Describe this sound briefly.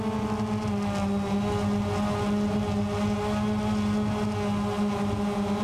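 Quanum Nova quadcopter's motors and propellers buzzing steadily, heard from on board.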